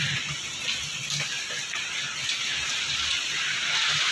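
Steady hiss of heavy rain and wind outside, heard through a closed door, with a few small clicks, growing louder near the end.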